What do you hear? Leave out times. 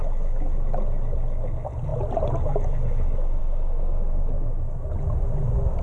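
Fishing boat's engine running steadily under way, a continuous low rumble.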